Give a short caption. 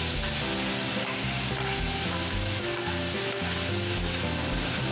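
Udon noodles, beef offal and cabbage sizzling steadily on a hot iron griddle, with metal spatulas stirring and scraping them across the plate as they are turned and coated in sauce.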